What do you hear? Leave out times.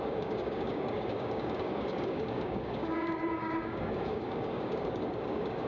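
1920s CPH 'Tin Hare' railmotor running along the track, its engine and wheel noise steady throughout.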